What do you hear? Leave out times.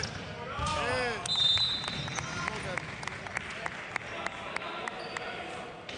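Indoor soccer in a large hall with a hardwood floor: the ball is kicked and bounces on the wooden court, sneakers squeak in short bursts, and players call out, all with the echo of the hall.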